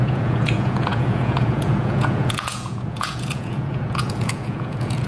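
Thick king crab leg shell cracking and crunching as it is pried open: a run of sharp cracks and clicks, thickest about halfway through and again near the end. The shell is hard to open.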